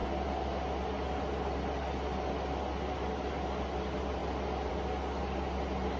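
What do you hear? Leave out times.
Steady hum with an even hiss over it, unchanging throughout, like a running machine such as a fan.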